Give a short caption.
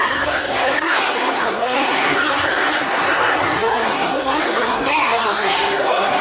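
Many children talking and calling out at once: a steady chatter of overlapping voices with no pause.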